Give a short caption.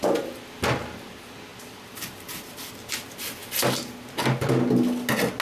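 An onion being trimmed with a kitchen knife and peeled on a plastic cutting board: irregular sharp knocks of the blade and the onion against the board, with quick clicks and rustles of handling.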